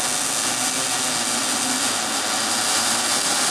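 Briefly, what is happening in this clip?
MIG (wire-feed) welder arc laying a practice bead on a steel tube test piece.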